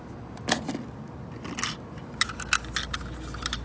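Plastic toy trucks being handled, clicking and knocking as they are picked up and moved: one sharper knock under a second in, then a quick run of light plastic clicks in the second half.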